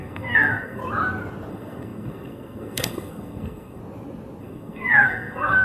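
A cat giving two short meowing calls, each a falling note followed by a shorter second note: one about half a second in and one near the end. A single sharp click comes midway between them.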